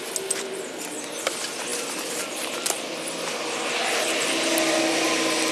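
Clinks and knocks of climbing sticks and metal hardware hanging from a hunting saddle, with rustling of gear and rope handling, as the climber walks up to a tree and takes hold of his tether rope. A steady hum joins in the second half.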